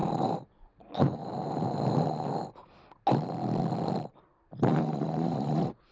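A person snoring loudly: a run of long snores, each about a second long, repeating about every second and a half.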